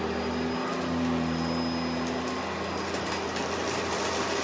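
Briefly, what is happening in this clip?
Sanitaire upright vacuum cleaner: a couple of clicks.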